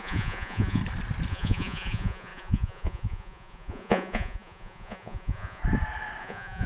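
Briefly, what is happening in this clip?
Liquid sloshing and splashing in plastic basins as they are handled and tipped toward a plastic funnel, with low knocks of plastic on plastic.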